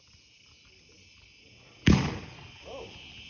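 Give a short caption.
Two sharp firework bangs.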